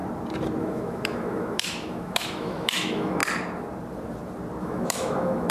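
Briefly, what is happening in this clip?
A hammer striking a rod to drive a tight-fitting push disc down into a 37mm aluminum shell hull: a series of short, sharp knocks at uneven intervals.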